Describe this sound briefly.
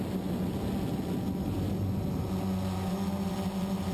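Blade 350 QX quadcopter's four brushless motors and propellers buzzing steadily, heard close up from the camera on board.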